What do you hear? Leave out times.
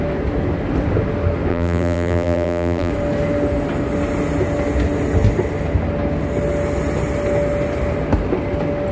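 Busy railway station ambience.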